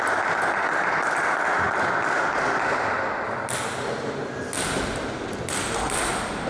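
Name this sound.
table tennis ball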